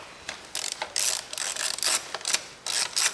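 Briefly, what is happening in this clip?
Socket ratchet clicking in quick runs as small 8 mm bolts on the air filter housing cover are undone, with scattered clicks and knocks of the tool between runs.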